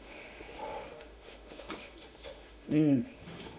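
Cutlery clinking and scraping against dishes and a baking tray as food is served and eaten. A short, loud vocal sound comes about two and a half seconds in.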